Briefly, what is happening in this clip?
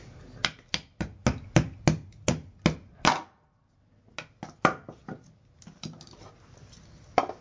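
Irregular sharp metallic clicks and clinks from a wire grill grate being handled on a stainless-steel wood-gas camp stove.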